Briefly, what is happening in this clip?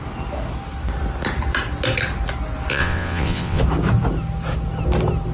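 Scattered light clicks and taps at a desk in a quiet room.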